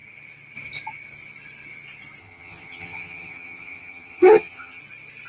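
An anarsa deep-frying in oil in a steel kadhai over low flame: a faint sizzle with a few small pops, and a short falling tone about four seconds in. Near the end the sizzle turns suddenly louder.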